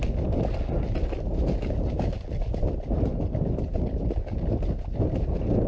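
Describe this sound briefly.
Horses' hooves striking a muddy, stony track at a steady pace, a continuous run of hoofbeats from the ridden horse and the horses ahead, over a heavy low rumble.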